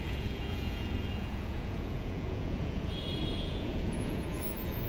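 Steady street traffic noise: a continuous low rumble of buses and cars going by, with a brief faint high-pitched tone about three seconds in.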